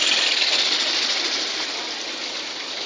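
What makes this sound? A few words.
water splashing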